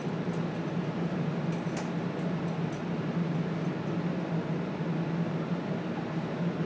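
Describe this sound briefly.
Steady hum and rumble inside a DART light rail car, with a strong low drone held throughout.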